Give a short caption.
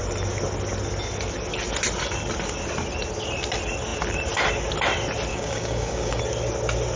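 Steady high-pitched insect chirring, like crickets.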